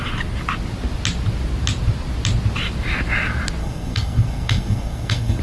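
Keys of an HP-15C Limited Edition calculator pressed one at a time, giving six faint, crisp clicks in two runs of three, a little over half a second apart. The keyboard has a pronounced click and a slightly hollow sound.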